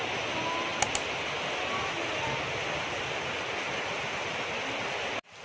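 Steady rain hiss with two sharp clicks about half a second in. Near the end it cuts abruptly to a quieter, similar rain hiss.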